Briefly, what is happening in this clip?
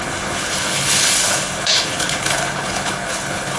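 Tan leather snap-flap folio being unfastened and unfolded on a table.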